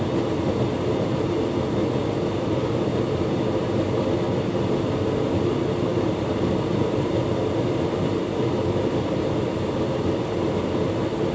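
Hotpoint Ultima S-Line tumble dryer running steadily: motor and fan hum with the drum turning.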